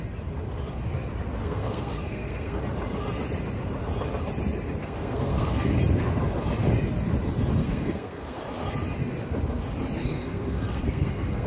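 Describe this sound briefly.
Double-stack intermodal freight train's loaded well cars rolling past at close range.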